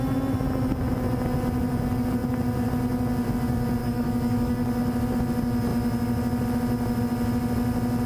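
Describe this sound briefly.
DJI Phantom 2 quadcopter's motors and propellers heard through the camera on board: a loud, steady hum with a clear pitch over a rush of air.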